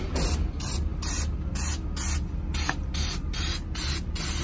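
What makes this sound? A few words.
aerosol spray can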